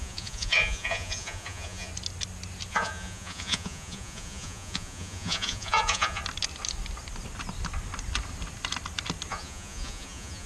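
Scattered small clicks and taps of plastic and metal as a bullet security camera is handled and fitted onto its wall mount, the loudest clicks about a second in and about six seconds in, over a steady low rumble.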